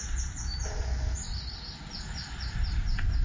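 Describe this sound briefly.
Several songbirds singing: bursts of quick, high repeated notes and trills, over a steady low rumble.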